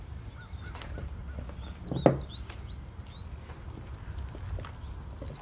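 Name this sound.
hand mixer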